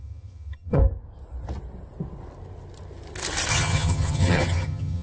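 A mesh sack of onions with a plastic label being handled, crinkling and rustling loudly for about a second before a thump as it is set down, after a sharp knock about half a second in. A car engine then idles with a steady low hum.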